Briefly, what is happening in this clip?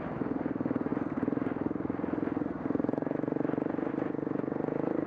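Motorcycle engine running under way up a climbing road, its pitch falling and rising several times as the throttle opens and closes.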